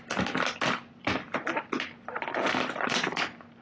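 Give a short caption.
Plastic snack pouch of granola crinkling and rustling in irregular bursts as it is opened and handled.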